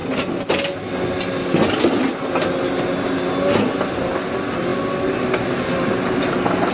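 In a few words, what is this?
excavator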